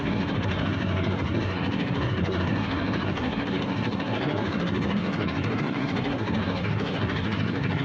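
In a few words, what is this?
engine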